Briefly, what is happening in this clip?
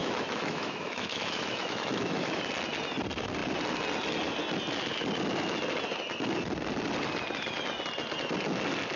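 A Sanseverese-style ground fireworks battery firing: a dense, rapid, continuous crackle of reports like machine-gun fire.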